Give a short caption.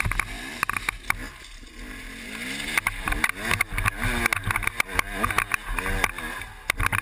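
KTM 250 EXC two-stroke enduro engine revving up and down over and over as the bike climbs and descends steep dirt slopes, with frequent knocks and rattles and wind noise on the helmet-mounted camera.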